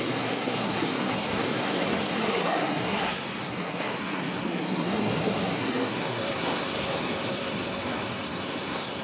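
Steel drum production line machinery running: a steady mechanical din, with a short rush of noise about three seconds in.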